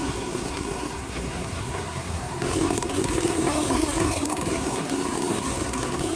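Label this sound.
mini bike engine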